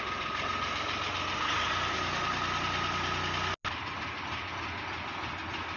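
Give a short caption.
Swaraj 855 tractor's three-cylinder diesel engine starting: a short crank.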